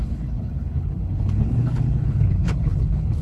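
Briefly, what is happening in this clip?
Ford F-250 Powerstroke V8 turbodiesel running at low speed, heard from inside the cab as a steady low rumble.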